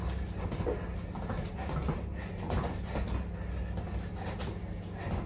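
Quick footsteps: trainers tapping and scuffing on a concrete floor in an irregular run of short knocks during a fast-feet footwork drill, over a steady low hum.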